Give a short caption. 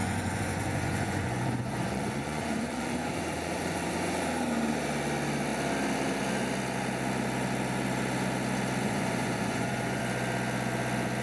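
Branson 6640C tractor's diesel engine just after starting.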